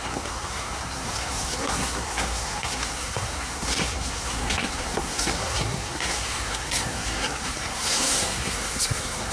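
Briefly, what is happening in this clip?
A group of people moving about: footsteps and shuffling, faint indistinct voices and scattered short knocks, over a steady low rumble.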